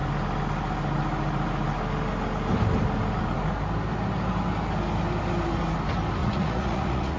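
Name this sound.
garbage truck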